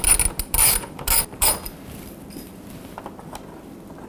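Ratcheting screwdriver clicking in short runs as it backs out the T20 Torx screws of a dishwasher door latch, stopping about two seconds in; only faint handling ticks follow.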